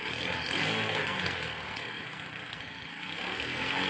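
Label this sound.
engine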